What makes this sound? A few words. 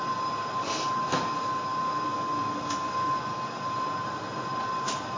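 funicular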